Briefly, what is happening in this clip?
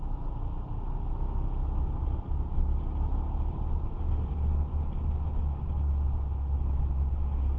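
Motorcycle riding in road traffic: engine and road noise under a steady low wind rumble on the action camera's microphone.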